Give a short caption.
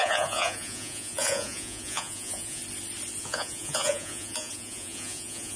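A spatula stirring and scraping chopped bitter gourd and scrambled egg around a frying pan in irregular strokes.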